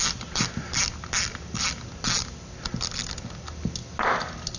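Hand tap driver clicking, about two clicks a second, as a tap is turned to cut threads into a drilled signal-tap hole in a throttle body; the clicking thins out after a couple of seconds, and a single knock comes about four seconds in.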